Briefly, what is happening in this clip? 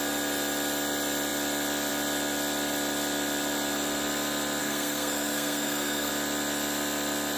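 Ryobi electric pressure washer's motor and pump running at full speed, one steady pitch with a whine, the water jet spraying with a constant hiss.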